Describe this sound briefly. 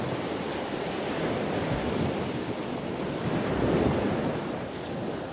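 Huge ocean waves breaking into churning whitewater, with heavy wind noise on the microphone.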